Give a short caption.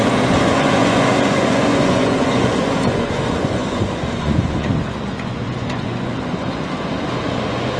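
Caterpillar C13 six-cylinder diesel of a Peterbilt 357 dump truck running with a steady engine note.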